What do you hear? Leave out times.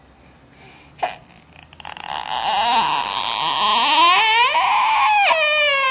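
An 18-month-old toddler crying loudly.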